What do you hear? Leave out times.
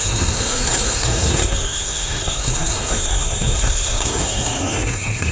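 An Ansmann SC4 radio-controlled short-course truck's motor and gears whine, the pitch rising and falling with the throttle, over a rumble of tyres on gravel.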